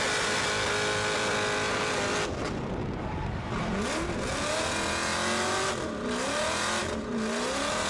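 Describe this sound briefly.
Swapped LSX V8 of a drifting Nissan Silvette, heard up close and revving hard. The revs rise and fall again and again with brief lifts off the throttle.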